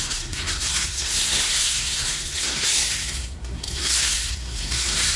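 Two homemade rain sticks, cardboard paper-towel and toilet-paper rolls filled with rice, being tipped end over end. The rice pours through the tubes in a rushing hiss like rain that swells and fades each time a tube is turned over.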